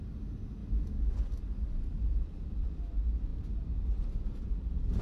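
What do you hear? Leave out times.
Cabin noise inside an airliner rolling along the runway after landing: a loud steady low rumble from the wheels and engines.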